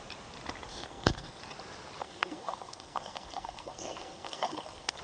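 Light splashing and sloshing of shallow water as a landing net is dipped in to land a hooked trout, with scattered small drips and one sharper knock about a second in.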